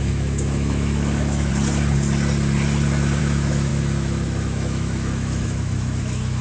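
Polaris side-by-side UTV engine running steadily as it drives along a dirt track, a constant low hum.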